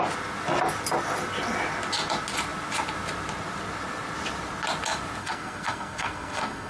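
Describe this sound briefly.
Small clicks and taps of a small screwdriver working the screw terminal of a MOSFET module and of parts handled on a wooden board, over a faint steady hum.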